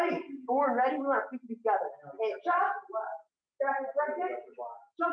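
A person's voice speaking in short phrases with brief pauses; no other sound stands out.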